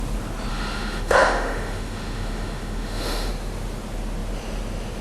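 A person sniffing, smelling eau de cologne sprayed on the back of her hand: a short inhalation through the nose about a second in, then a fainter one a couple of seconds later.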